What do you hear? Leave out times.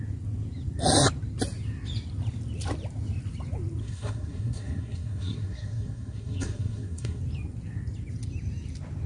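Outdoor pond-side ambience.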